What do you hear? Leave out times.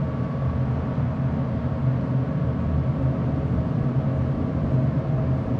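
Steady rumble and hum of a ThyssenKrupp high-speed traction elevator travelling down at speed, heard from inside the cab.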